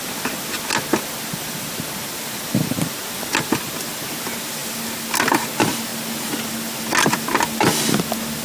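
Short plastic clicks of the push buttons on a BMW E36 dashboard multi-information display being pressed, a few seconds apart, some in quick pairs and small clusters. A faint steady hum comes in about halfway.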